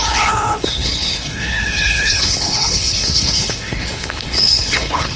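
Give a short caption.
Stray cats meowing faintly.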